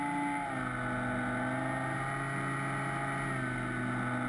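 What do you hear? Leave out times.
Electric motor and propeller of a Skywalker FPV model plane, heard from its onboard camera.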